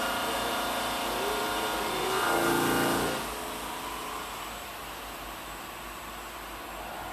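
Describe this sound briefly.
Park Industries Saber 5-axis CNC bridge saw running, its blade motor and head drives working as it cuts a stone countertop slab under water spray.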